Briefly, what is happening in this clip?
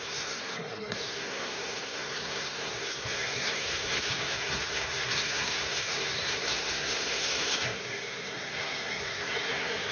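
Household vacuum cleaner running with a steady hum, its nozzle worked over a laptop's fan vents to suck out dust.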